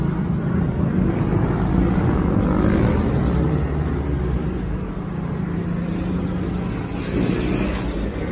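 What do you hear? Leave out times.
Motorcycle engine running through city traffic, its pitch shifting up and down with the throttle, with road and wind noise.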